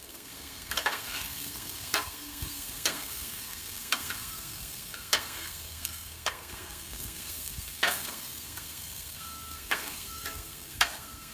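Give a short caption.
Chicken, zucchini and squash sizzling on a Blackstone flat-top griddle as two metal spatulas toss and scrape them.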